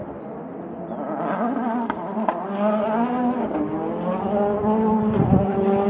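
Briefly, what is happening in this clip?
Rally car approaching at speed, its engine getting steadily louder and climbing in pitch, with brief dips as it changes up through the gears.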